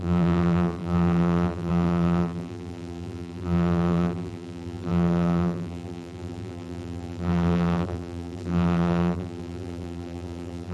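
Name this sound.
3D printer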